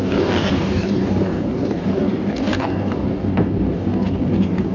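Charter boat's engine running with a steady low hum under wind and water noise, with a few short sharp clicks and knocks from handling the fishing reel near the middle.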